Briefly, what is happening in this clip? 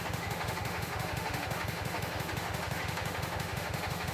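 Diesel engine of a mobile rice mill running steadily with a fast, even beat.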